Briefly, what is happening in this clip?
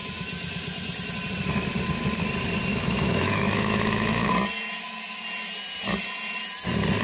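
DeWalt cordless drill spinning a brush attachment against the rusty metal hub of a washing-machine tub, scrubbing off rust.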